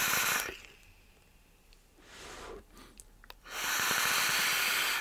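Airy hiss of a drag on a rebuildable vape tank, air sucked through its half-closed honeycomb bottom airflow holes while the single coil fires at 55 watts. There are two draws: a short one right at the start and a longer one from about four seconds in, with a few faint clicks between them.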